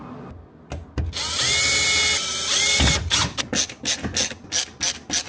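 A drill motor whirs for under two seconds from about half a second in, its pitch rising twice. Then a ratcheting screwdriver clicks about ten times, roughly four a second, driving the screws that hold a plate to a wall.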